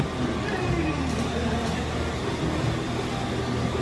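Busy shop ambience: indistinct background voices over a steady low hum.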